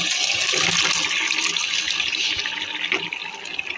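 Chicken pieces sliding from a bowl into a pan of simmering tomato masala: soft wet plops and squelches, with a few light knocks mostly in the first second or so, then quieter.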